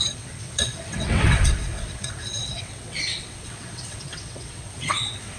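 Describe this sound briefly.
Metal spoon clinking and scraping on a ceramic plate as a sticky dessert is cut and scooped.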